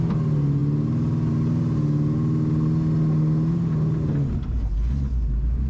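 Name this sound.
buggy engine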